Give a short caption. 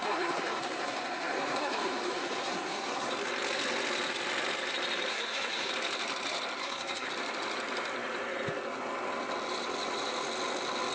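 Drill press spinning an end mill that is side-cutting aluminum held in a milling vise: a steady grinding, whining cut. The cut vibrates because the vise is not bolted to the table.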